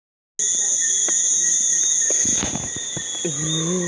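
Crickets trilling in a steady, unbroken high tone, with a few faint clicks. About three and a half seconds in, a person starts humming a low, held note.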